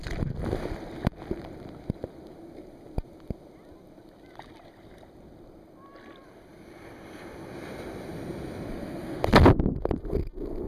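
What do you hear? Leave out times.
Ocean surf washing and sloshing around a camera held at water level.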